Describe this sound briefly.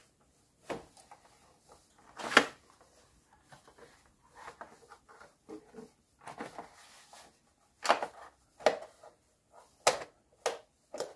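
Hard plastic timing-belt cover of a VW Lupo engine being pushed and clipped back into place by hand: irregular clicks, knocks and rattles of plastic.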